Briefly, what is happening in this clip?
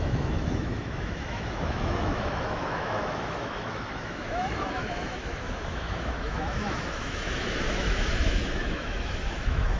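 Beach ambience: distant chatter of people over a low rumble that swells and fades.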